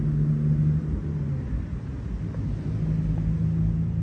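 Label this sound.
engine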